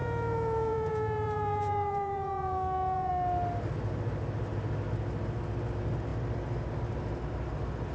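Fire truck siren winding up quickly, then sliding slowly down in pitch and fading out about three and a half seconds in. The open 1941 American LaFrance fire truck's engine and road noise run steadily underneath.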